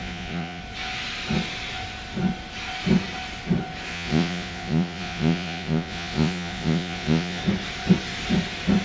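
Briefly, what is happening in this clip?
C11 steam tank locomotive pulling away.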